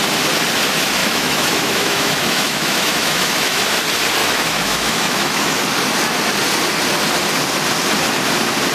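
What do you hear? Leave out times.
Steady rushing of a muddy flash-flood torrent pouring through a street, with a faint steady engine hum from a JCB backhoe working in the flow underneath.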